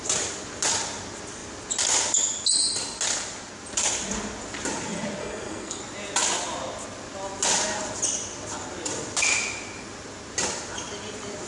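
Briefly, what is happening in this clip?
Badminton rally.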